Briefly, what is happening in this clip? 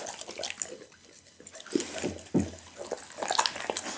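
Pit bull chewing and swallowing boiled loach close to the microphone: irregular wet smacking and chomping, coming in bursts with short pauses.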